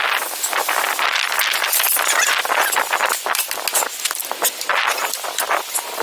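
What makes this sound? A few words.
ratchet wrench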